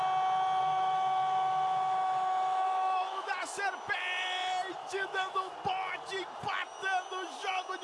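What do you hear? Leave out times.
A Brazilian TV commentator's drawn-out goal shout. A cry falls in pitch.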